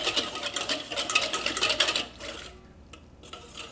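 Whisk beating a vinaigrette in a stainless steel mixing bowl: a fast run of metal clicks and scrapes against the bowl that stops about two seconds in.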